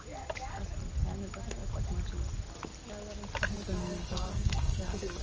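Soft, unclear talk among a few people, mostly in the second half, over a steady high-pitched insect drone and a low rumble.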